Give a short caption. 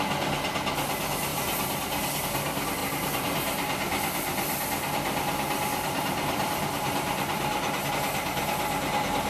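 Caterpillar 330D L excavator's six-cylinder diesel engine running steadily under working load as the machine digs, swings and loads dirt.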